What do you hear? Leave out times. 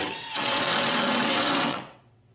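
Power drill driving a drywall screw down into OSB sheathing.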